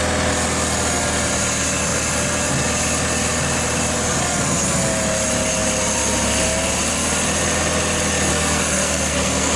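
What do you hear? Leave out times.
John Deere 318 garden tractor's two-cylinder Onan engine running steadily while the tractor pushes snow with its front blade.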